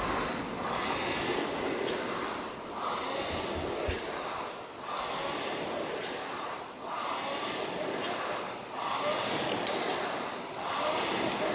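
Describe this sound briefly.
Air-flywheel fitness machine whirring under hard work.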